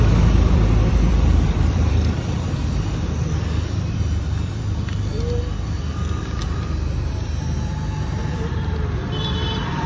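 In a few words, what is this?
vehicle engine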